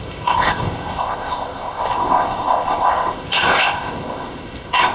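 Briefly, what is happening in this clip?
A spoon stirring and scraping through thick sauce in a metal pan, with a few sharp clinks of the spoon against the pan.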